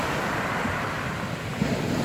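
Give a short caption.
Sea surf breaking on the shore, with wind on the microphone.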